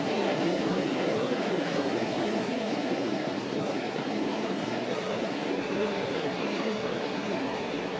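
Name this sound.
wind and surf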